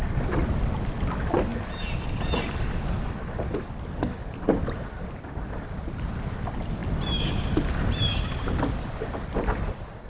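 Wind rumbling on the microphone, with water lapping and small splashes from a large musky held at the surface beside a boat while it is revived for release. Two brief pairs of high chirps come about two seconds in and again about seven seconds in.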